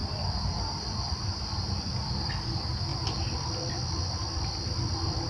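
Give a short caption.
Steady chorus of crickets: one continuous high-pitched trill that never breaks, over a steady low rumble, with a few faint ticks.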